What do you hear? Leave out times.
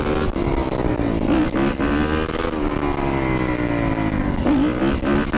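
Yamaha YZ250F four-stroke single-cylinder dirt bike engine running under way, its pitch rising and falling over and over as the throttle is worked.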